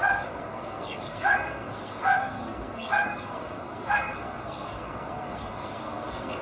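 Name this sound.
dog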